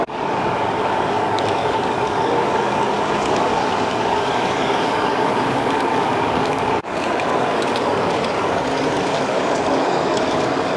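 Steady running noise of model trains and trams on an exhibition layout, mixed with hall background noise; the sound dips for a moment twice.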